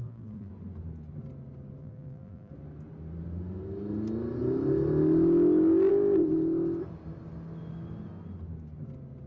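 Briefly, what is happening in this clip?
McLaren 12C's 3.8-litre twin-turbo V8 revving up and down through gear changes on track, its pitch rising and falling over several stretches.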